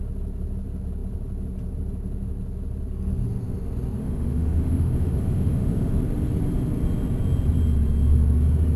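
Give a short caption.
Caterpillar C13 diesel engine of a NABI 416.15 transit bus, heard from the rear of the cabin.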